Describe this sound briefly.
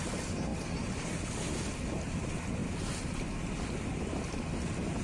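Steady drone of a boat's engine under wind buffeting the microphone, with choppy river water washing past.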